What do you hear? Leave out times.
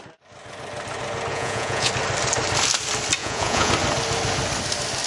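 1949 John Deere BW's two-cylinder engine running steadily as the tractor pulls on a tree-pulling chain.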